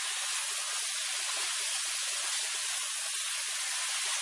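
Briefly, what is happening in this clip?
Chicken pieces sizzling in hot oil with onion and ginger-garlic paste in a stainless steel pot as they are stirred with a wooden spoon: a steady hiss.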